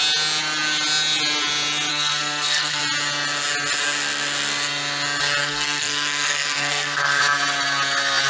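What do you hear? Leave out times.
Cordless oscillating multi-tool running steadily with a rubber-covered polishing finger pressed against an aluminum motorcycle cylinder head, working in metal polish.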